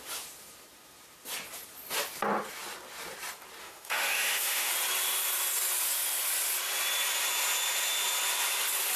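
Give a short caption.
A few wooden knocks.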